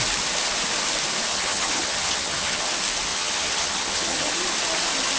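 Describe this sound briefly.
Small waterfall, many thin streams of water falling down a mossy rock face and splashing, making a steady rushing hiss.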